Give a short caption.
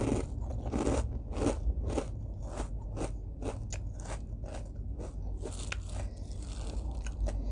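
Close-up crunching and chewing of a rengginang, a fried glutinous rice cracker, as it is bitten off and chewed.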